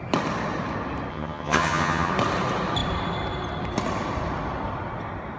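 Badminton rackets striking a shuttlecock: two sharp cracks about a second and a half apart, the second louder, each with an echo, followed by a few fainter knocks.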